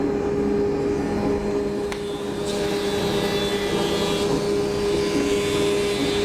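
Felder CF741 planer-thicknesser running steadily as thin boards are fed through it: a constant machine hum, with the hissing cutting noise swelling over the middle few seconds. There is a single short click about two seconds in.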